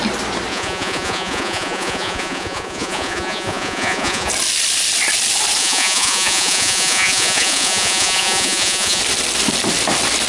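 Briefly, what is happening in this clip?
Cooking oil heating in a wok, hissing quietly with scattered crackles and pops.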